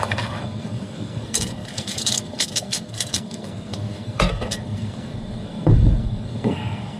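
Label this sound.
pouring liquid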